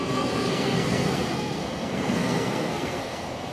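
JR Hokkaido 733 series 3000-subseries electric train pulling away from the platform: the whine of its Mitsubishi IGBT VVVF inverter, with pitched tones rising slightly, over the rumble of the wheels on the rails. The sound grows fainter over the last second or so as the train draws away.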